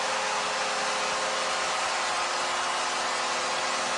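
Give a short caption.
Arena crowd cheering after a goal, over a steady, held multi-note goal horn.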